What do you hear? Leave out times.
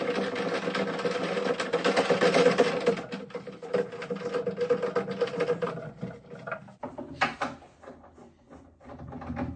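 Cordless drill/driver driving small screws to fix the cabinet's metal leg fittings, running in about nine short bursts.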